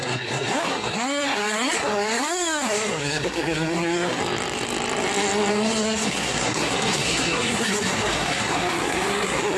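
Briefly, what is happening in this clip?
Mazda 787B race car's four-rotor rotary engine revving hard and falling away again and again as the car accelerates and slows through tight turns.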